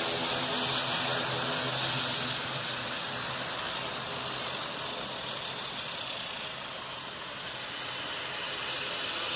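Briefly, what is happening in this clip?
ATR 72 turboprop airliner's two engines and propellers running as it taxis: a steady drone with a low hum.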